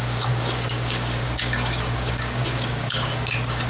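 Close-miked chewing of a mouthful of broccoli: soft mouth sounds broken by scattered sharp clicks and crunches, over a steady low hum.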